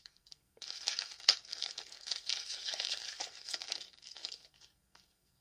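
Foil wrapper of a Pokémon Fusion Strike booster pack crinkling as it is torn open, with one sharp crackle about one and a half seconds in. The crinkling dies away about five seconds in.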